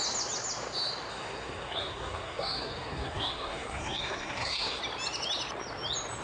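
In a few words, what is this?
birds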